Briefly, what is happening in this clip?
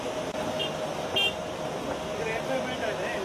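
Ambient sound of a busy shop: indistinct voices over a steady hum.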